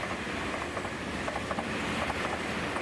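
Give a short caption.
Electric train passing on the line.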